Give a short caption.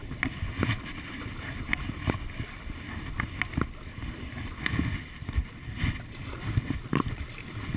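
Stand-up paddle strokes in calm sea water.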